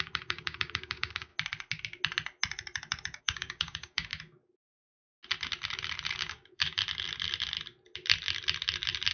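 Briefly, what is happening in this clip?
Fast typing on a Portal65 mechanical keyboard with an aluminium plate, factory-lubed Black Jacket light-tactile switches, GMK ABS keycaps and no dampening: dense runs of key clacks, broken by a few short pauses.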